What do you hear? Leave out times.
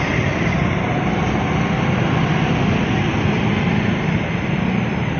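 Steady street traffic noise: motor vehicles running on the road, a continuous low rumble with no single event standing out.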